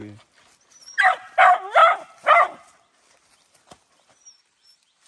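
A dog barking: a quick run of about four high barks starting about a second in.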